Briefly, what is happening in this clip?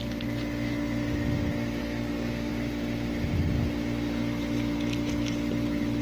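A steady low hum.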